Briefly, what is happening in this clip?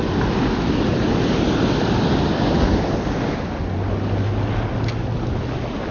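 Surf breaking and washing up on a sand beach, with wind buffeting the microphone.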